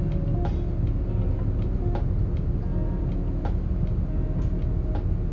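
Steady low engine rumble with faint ticks at an even pace, about every three-quarters of a second.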